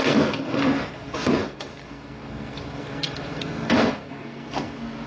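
Metal parts of a 231J transfer case being handled during teardown: a handful of short knocks and clanks, the loudest about four seconds in.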